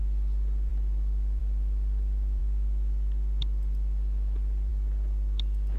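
Steady low electrical hum, with two sharp mouse clicks about two seconds apart, the first a little past halfway.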